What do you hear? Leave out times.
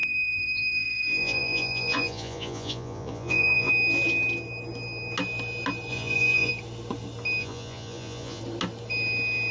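Wall toggle switches clicking as they are flipped, while a non-contact voltage tester pen pushed into the switched half of a duplex receptacle sounds a steady high beep whenever that outlet is live.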